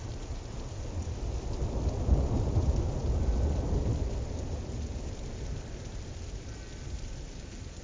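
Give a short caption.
Heavy rain falling steadily during a thunderstorm.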